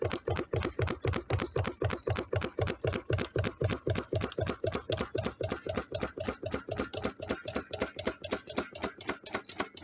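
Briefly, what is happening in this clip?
Home-built alpha Stirling engine running.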